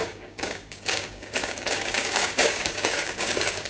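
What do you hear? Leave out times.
Brown kraft paper crinkling and rustling as it is unwrapped and pulled open by hand, in quick irregular crackles.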